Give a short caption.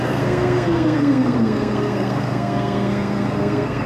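Fire engines' diesel engines running at a fire scene: a steady low hum over a rumble.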